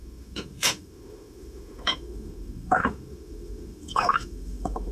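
A sharp click about a second in, then a few fainter taps and clicks: art tools such as a paintbrush and pencils being handled and set down on a desk.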